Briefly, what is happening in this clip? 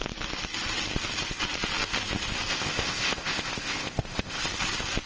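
Stick (MMA) welding arc from a Spark 400 MMA DC inverter welder burning a No. 10 electrode rod at full current: a steady sizzling crackle with frequent sharp pops throughout.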